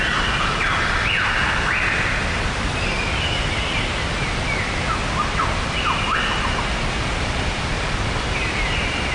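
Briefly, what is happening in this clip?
Early-morning forest bird chorus: several birds calling over one another with short chirps and quick falling notes.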